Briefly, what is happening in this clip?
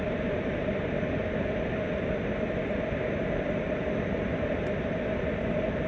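Flamethrower firing a continuous flame: a steady, even rushing noise of burning gas that holds at the same level throughout.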